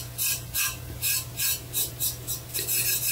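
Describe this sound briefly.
Bare fingertip rubbing brown rust-effect paint onto a stainless steel tumbler, faint.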